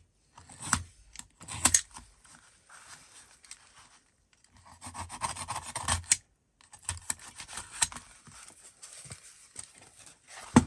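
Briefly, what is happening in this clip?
Utility-knife blade scraping and slicing through a filofax cover's fabric and backing board, in stretches of rasping scrapes broken by short pauses, with a few sharp clicks along the way.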